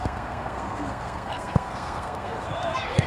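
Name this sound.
soccer ball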